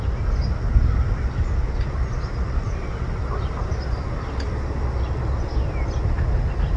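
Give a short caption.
Low wind rumble on the microphone, with faint, scattered short high-pitched chirps.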